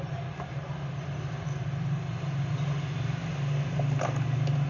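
A steady low mechanical hum, growing a little louder near the end, under a few light clicks from small metal watch parts and tools being handled; the sharpest click comes about four seconds in.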